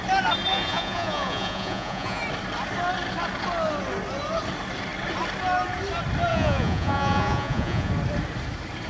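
Voices calling and chattering on a railway station platform over a steady background rumble. A deeper train rumble swells about six seconds in and eases off a couple of seconds later.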